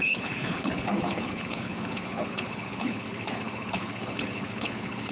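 An engine running steadily on a construction site, likely driving the concrete mixer or hoist for a slab pour. Sharp clicks sound over it at a regular beat, about two a second.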